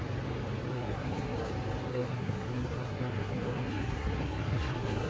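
Hydraulic elevator car travelling up, with a steady low hum and rumble from its pump and the car shaking.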